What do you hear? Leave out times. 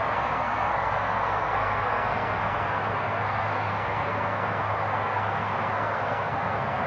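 G class diesel-electric locomotive running slowly at the head of a container freight train, a steady low engine hum under an even hiss.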